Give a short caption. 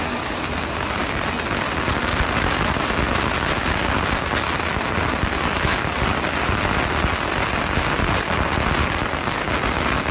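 Automatic parts-washing line running: water splashing and churning in the wash tanks over a steady low motor hum.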